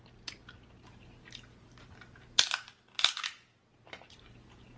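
Close-miked eating of crab legs: small wet chewing clicks, then two loud, sharp crackling cracks about two and a half and three seconds in, as crab leg shell is broken or bitten.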